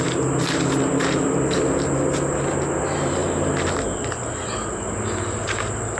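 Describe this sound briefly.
Soft footsteps on a dirt trail as a man steps through lunges, over a steady high insect buzz and a bird chirping again and again.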